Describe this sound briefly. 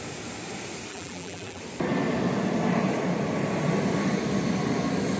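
City bus engines running.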